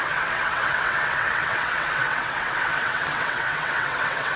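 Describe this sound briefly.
Model train running round a track helix: a steady whirring of motor and wheels on the rails with a low hum under it, growing gradually louder.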